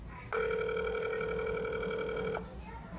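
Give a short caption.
Ringback tone of an outgoing call played through a smartphone's speakerphone.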